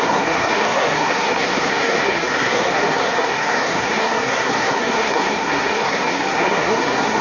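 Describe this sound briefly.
Electric multiple-unit trains running past close by.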